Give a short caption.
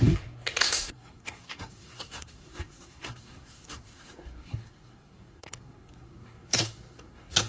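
Slime being squeezed and poked by hands, giving wet clicks and pops.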